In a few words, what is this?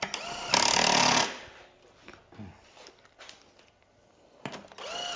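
impact driver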